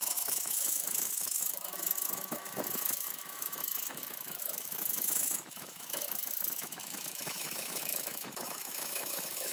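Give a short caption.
Out-of-round grapefruit-wood log spinning on a wood lathe while a gouge roughs it down. It starts as a steady lathe motor hum with a few knocks.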